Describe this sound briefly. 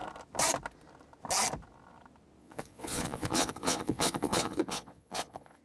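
Hand ratchet with a T20 Torx bit clicking in short bursts as it drives screws into a plastic console lid.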